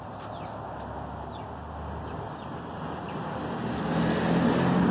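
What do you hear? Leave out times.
Small birds chirping in short, scattered calls over a steady background hum.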